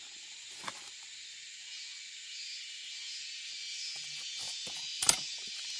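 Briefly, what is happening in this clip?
Steady chorus of insects chirring, high-pitched and continuous, dropping out abruptly for an instant a few times.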